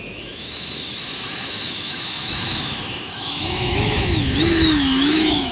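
The 90 mm electric ducted fan of an E-flite Viper RC jet, driven by an 8S motor, whining under partial throttle on a crow-flaps landing approach. The whine wavers up and down in pitch and grows louder about three and a half seconds in as the jet comes close and touches down.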